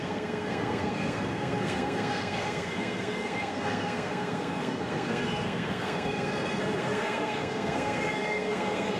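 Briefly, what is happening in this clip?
Double-stack intermodal container cars rolling past, a steady loud rumble and clatter of steel wheels on the rails, with faint steady tones running through it.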